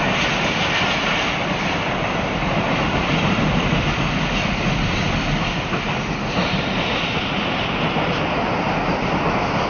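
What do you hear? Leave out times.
Pakistan Railways passenger express passing close by, led by an HGMU-30 diesel locomotive.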